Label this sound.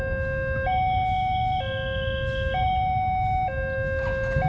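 crossing alarm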